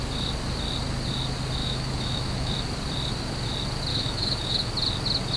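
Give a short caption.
Insects chirping.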